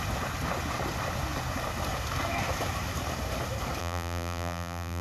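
Wind rumbling on the microphone, with faint splashing from a pair of horses and a carriage being driven through shallow water.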